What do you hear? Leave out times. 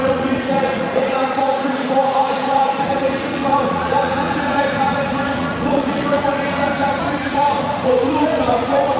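Race commentary over an arena public-address system, the voice echoing and unclear in the large hall, over a steady tonal background.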